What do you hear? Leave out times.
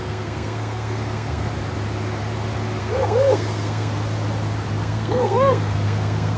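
Steady low mechanical drone in a dyno bay, with no revving or power pull.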